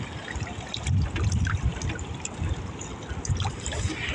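Seawater trickling and splashing around a hand push net being worked and lifted in shallow water, with irregular low thuds of sloshing.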